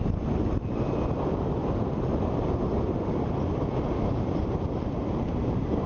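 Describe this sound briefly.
Kawasaki Ninja 300's parallel-twin engine running under way, mixed with a steady rush of wind and road noise on a wet road.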